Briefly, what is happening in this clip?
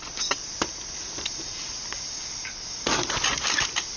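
Handling noise from a camera being moved and set down on a wooden dresser.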